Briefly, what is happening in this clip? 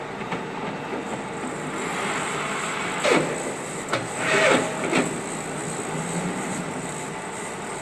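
Steady running noise from a 16K20 lathe's drive, broken by clicks and clunks as its speed and feed gear-change levers are shifted.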